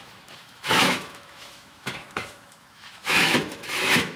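Wood scraping and rubbing against metal in a few short bursts, with one sharp click, as a fire is put into a traction engine's firebox.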